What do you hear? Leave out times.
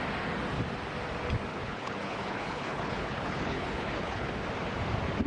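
Large wall-mounted patio fans running, a steady loud rush of moving air.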